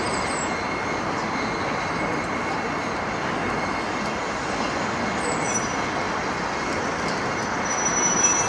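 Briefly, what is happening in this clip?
Steady rumble of a slow steam-hauled goods train of open wagons and a brake van rolling away.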